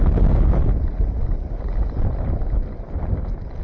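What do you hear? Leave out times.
Strong wind of about 8 to 10 m/s blasting the microphone.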